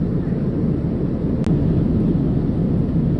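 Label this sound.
vehicle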